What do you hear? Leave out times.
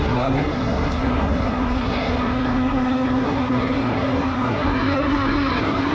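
Engine and propeller of a motorized hang glider droning overhead in flight.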